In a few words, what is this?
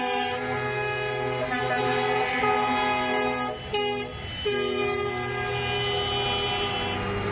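air horn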